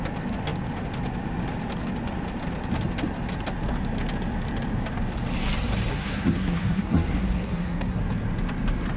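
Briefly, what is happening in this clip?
Rain striking a car over steady engine and road noise.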